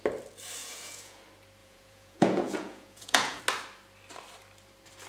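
Sugar poured from a cup into a plastic mixing bowl, a short hiss about half a second in. Then three sharp knocks as the ceramic cup is handled and set down on a wooden board.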